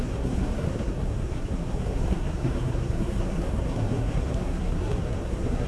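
Motorcycle riding along at speed: a steady rumble of wind rush and engine drone on the rider's microphone.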